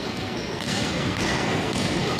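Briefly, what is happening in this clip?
Youth basketball game in a gym: a basketball bouncing on the court with frequent knocks, several short high sneaker squeaks, and indistinct chatter from players and spectators.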